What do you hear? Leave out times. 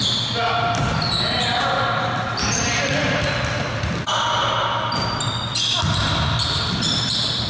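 Pickup basketball on a hardwood gym floor: the ball bouncing with sharp thumps, sneakers squeaking in short high chirps, and players' voices calling out, all echoing in the hall.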